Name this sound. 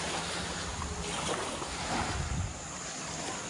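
ocean waves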